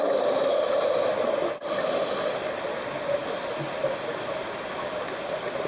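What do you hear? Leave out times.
Underwater sound picked up by a diver's camera in its housing.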